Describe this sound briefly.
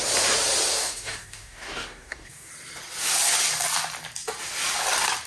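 Broom sweeping a hardwood kitchen floor in uneven swishes, with a few knocks in between.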